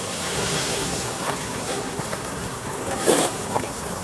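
Steady rushing, bubbling noise of pilaf zirvak boiling hard in a kazan over an open fire, with a short slurp about three seconds in as the broth is tasted from a wooden spoon.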